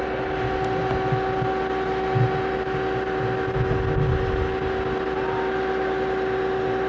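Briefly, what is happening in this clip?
Steady mechanical hum of a running machine, one unchanging pitch with overtones.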